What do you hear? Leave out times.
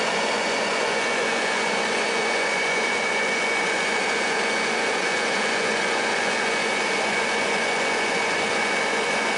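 Leaf blower running steadily with a loud rushing whine.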